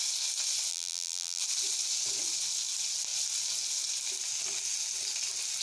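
Chopped onions sizzling steadily in hot refined oil in a kadai, a continuous even hiss of frying.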